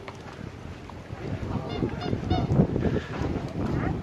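Outdoor harbour ambience: wind rumbling on the microphone, growing stronger partway through, with a few short, faint high-pitched calls about two seconds in.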